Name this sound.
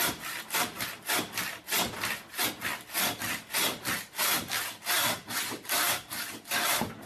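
hand saw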